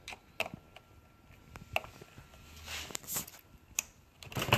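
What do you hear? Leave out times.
Small precision screwdriver clicking and tapping on the metal screws and plate of a Canon 5D Mark III's hot shoe, in irregular light clicks.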